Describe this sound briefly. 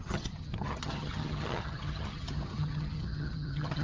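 Hooked barracuda thrashing at the surface of a pond, sloshing and splashing in several bursts. A steady high insect trill runs behind it.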